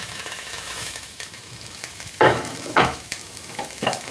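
Pre-cooked potato pieces frying in hot rapeseed oil in a pan, a soft steady sizzle. A couple of sharp knocks come past the middle, followed by a few lighter clicks.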